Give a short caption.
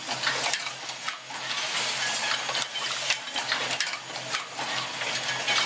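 Pneumatic micro switch automatic assembly machine running: rapid, irregular metallic clicking and clinking over a steady low hum.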